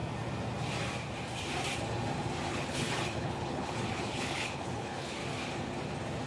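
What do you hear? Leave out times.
Steady low drone of a fishing trawler's engine and deck machinery, heard from the steel fish-processing deck.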